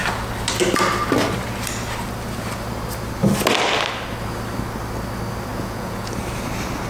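Scattered knocks and rattles of the plastic fuel-pump cover, lines and wiring harness being handled on an aluminium fuel tank, with a louder clatter about halfway through, over a steady low hum.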